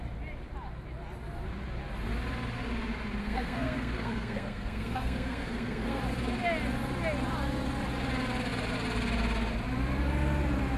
中山區集英里, Taipei City - traditional market
Walking through the traditional market, Traffic Sound
Sony PCM D50+ Soundman OKM II